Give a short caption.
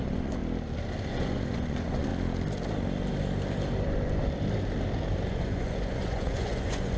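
Adventure motorcycle engine running steadily at low trail speed as the bike rides a dirt track.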